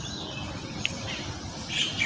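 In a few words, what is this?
rooster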